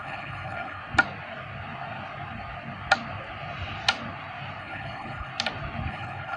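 Neodymium magnet balls clicking as they snap together, four sharp clicks about one to two seconds apart, over a steady faint hiss.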